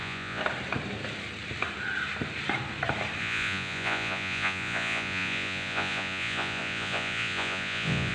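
A spatula stirring and scraping grated coconut and sugar around a frying pan, with irregular clicks against the pan over a steady low sizzle as the coconut is sautéed.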